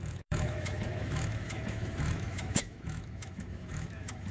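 5-horsepower Otto gas engine running smoothly: a steady low beat with sharp clicks at uneven intervals from its moving parts. The sound drops out for a moment near half a second in.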